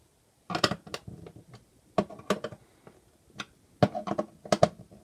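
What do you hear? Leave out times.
Hands handling the black metal bottom case of a Roland PR-100 sequencer.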